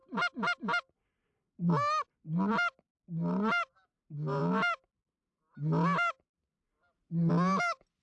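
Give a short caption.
Canada geese honking.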